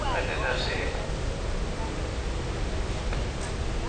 Jacksons Ln, Scarborough, UK - gold cup 2022 ... 600 practice ...
the steve henshaw gold cup ... 600 group one and group two practice ... dpa 4060s on t-bar on tripod to zoom f6 ...